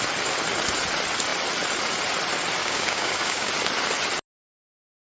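Steady, even hiss of outdoor background noise, with no distinct events, that cuts off to dead silence about four seconds in.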